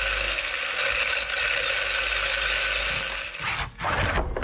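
Arrma Mojave Grom RC truck's electric motor and drivetrain running at speed with the wheels spinning freely, a steady whirring with gear noise, as the freshly replaced rear differential is tested. It cuts off a little over three and a half seconds in, and a clatter of knocks follows as the truck moves on the bench.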